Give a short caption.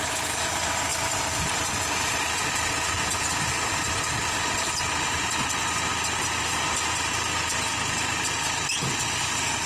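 New Holland 4710 diesel tractor running steadily while driving a round baler, engine and baler drive making one continuous mechanical drone.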